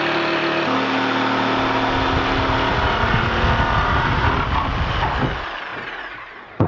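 Corded jigsaw running and cutting a circular hole through a glued-up wooden panel. Its motor then winds down with a falling whine once switched off. A couple of short knocks come near the end.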